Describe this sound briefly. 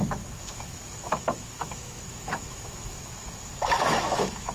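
Irregular knocks and thumps on the hull of a small metal jon boat as an angler shifts his feet and moves about while casting and reeling, with clusters of louder clatter a few times.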